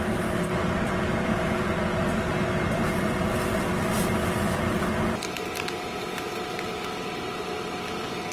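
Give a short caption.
Saucepan of water boiling on the stove under a steady background hum.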